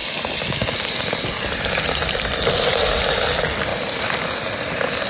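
Food sizzling and crackling steadily in hot oil in a pot on a portable gas-canister camping stove.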